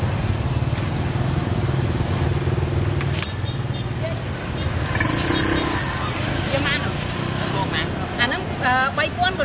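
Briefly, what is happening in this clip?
Busy street-market ambience: a steady low rumble of motorbike and road traffic.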